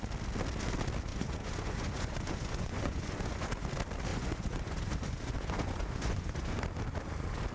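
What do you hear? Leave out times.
A cruiser motorcycle travelling at steady road speed, heard as a continuous wind rush buffeting the bike-mounted microphone, with the engine and tyre noise underneath.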